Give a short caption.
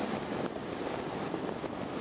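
Ocean surf breaking and washing up the beach, mixed with wind buffeting the microphone in a steady rushing noise.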